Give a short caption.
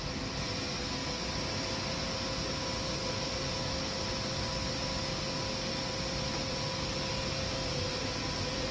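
Steady drone of running machinery and air handling on a factory floor, with a few faint steady hum tones.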